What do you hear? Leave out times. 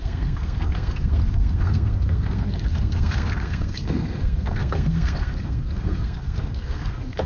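Steady low wind rumble on the microphone over sea and boat noise, with a few light knocks.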